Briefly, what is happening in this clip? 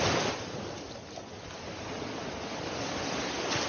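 Small waves breaking and washing up on a sandy shore.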